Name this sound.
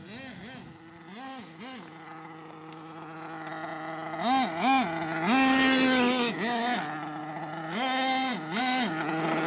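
RC car engine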